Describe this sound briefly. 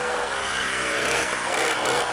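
Piaggio Ciao moped's small two-stroke engine running under way. Its pitch wavers.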